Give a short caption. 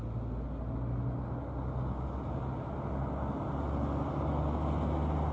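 A road vehicle approaching, the low hum of its engine growing steadily louder over the steady noise of road traffic.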